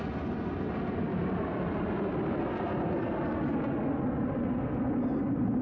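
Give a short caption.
F-16 fighter jet's engine heard from the ground during an aerobatic display, loud and continuous.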